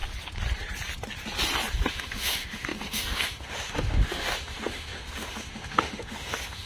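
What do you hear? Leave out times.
Hikers' footsteps on a stony mountain path: irregular scuffs and knocks of boots on loose rock.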